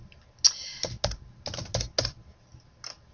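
Computer keyboard being typed on, an irregular run of about a dozen keystrokes, as a password is entered into a login form.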